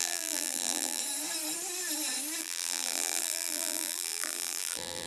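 Angle grinder with a cut-off disc cutting through steel pipe: a loud, hissing grind with the motor's pitch wavering up and down. It cuts off suddenly about five seconds in.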